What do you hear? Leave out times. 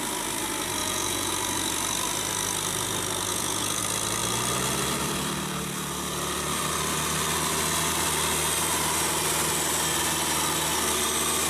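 Kubota tractor's diesel engine running as it pulls a rotary tiller through the paddy.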